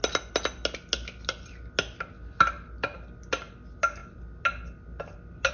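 Metal spoon clinking and scraping against a glass mixing bowl as a thick casserole mixture is scooped out, in quick irregular taps, about three a second.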